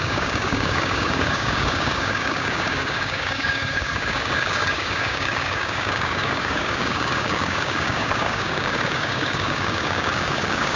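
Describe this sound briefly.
Locomotive whistle on a passing train.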